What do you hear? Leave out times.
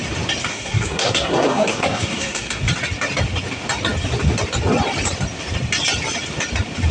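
Passenger train running on the rails: a continuous rumble and rattle with many irregular knocks.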